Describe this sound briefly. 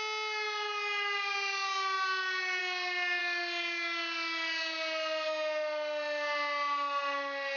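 Modified WW2 Elektror L1/F2 combination electric motor siren: its wail sinks slowly as the rotor coasts down.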